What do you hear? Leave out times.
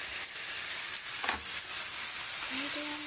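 Meat sizzling in oil in a non-stick frying pan, a steady hiss, with tongs knocking and scraping against the pan as the pieces are moved.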